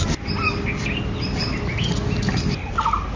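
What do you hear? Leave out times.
A stone roller scrapes as it grinds dried red chillies on a stone slab.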